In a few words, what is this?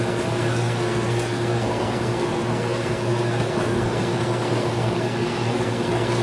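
frying pan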